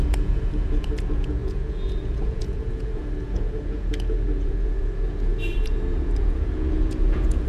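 Metal spoon clicking and scraping against a glass plate while scooping rice, with a few sharp clinks. Under it runs a steady low rumble.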